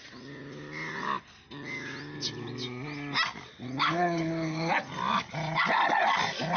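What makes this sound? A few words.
dog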